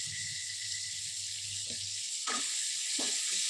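Soya chunks and vegetables sizzling in a non-stick pan; about two seconds in, a metal slotted spoon starts stirring them, scraping and knocking against the pan in repeated strokes.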